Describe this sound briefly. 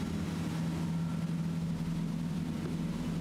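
Passenger boat's engines running at speed.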